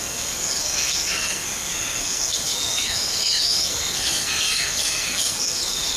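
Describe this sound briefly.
Outdoor evening ambience.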